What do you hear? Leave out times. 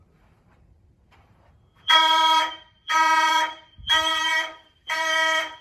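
Two short hisses of canned smoke-detector test aerosol sprayed at a ceiling smoke detector.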